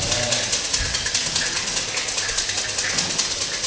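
A rapid, even pulsing rattle, about ten pulses a second and high in pitch, with faint voices underneath.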